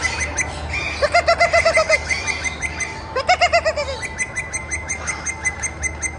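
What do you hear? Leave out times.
An animal calling over and over.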